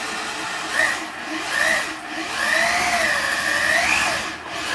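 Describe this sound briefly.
Cordless drill boring a pilot hole through soft metal plate, run in several bursts with the motor's whine rising and falling in pitch.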